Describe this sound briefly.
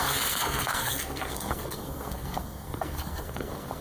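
A quarter horse's hooves splashing through a puddle of muddy water at a walk.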